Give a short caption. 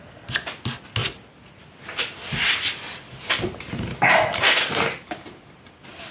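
A dog barking.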